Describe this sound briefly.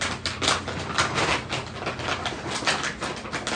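Plastic shopping bag rustling.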